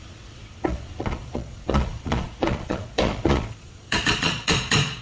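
A chopstick poking steam holes into sticky rice in an aluminium steamer pot: a string of dull knocks, then a quick run of about seven sharper, ringing taps against the metal pot near the end.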